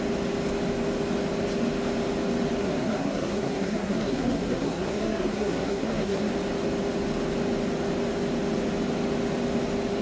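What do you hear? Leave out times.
A steady mechanical hum.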